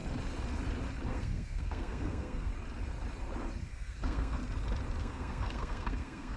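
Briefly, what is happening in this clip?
Mountain bike riding down a dry dirt trail: tyres rolling over dirt and the bike rattling over the bumps, heard through the camera microphone with a steady low rumble.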